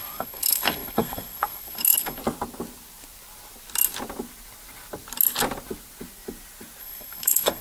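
Ratchet wrench turning a Saab 96 two-stroke engine over by hand with its cylinder head off: a sharp click about every one and a half to two seconds, with lighter ticks between.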